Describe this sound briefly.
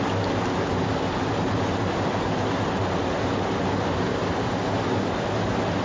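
Whitewater rapids of a forest creek pouring over a low rock ledge: a steady, unbroken rushing of water.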